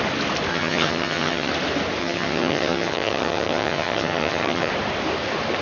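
Shallow brook water rushing steadily over rocks and broken concrete slabs.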